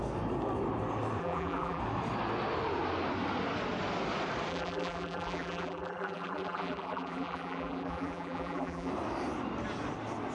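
F-15 Eagle fighter jets flying over in formation, their Pratt & Whitney F100 turbofan engines giving a loud, steady roar, with a whine falling in pitch between about one and a half and three and a half seconds in as the jets pass.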